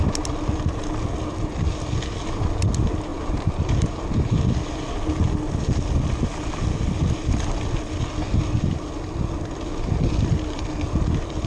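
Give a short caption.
Wind buffeting the microphone of a camera on a moving mountain bike on a dirt road.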